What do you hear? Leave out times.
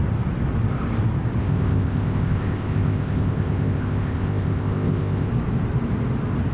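Steady rumble of city road traffic.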